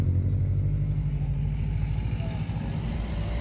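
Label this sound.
car engine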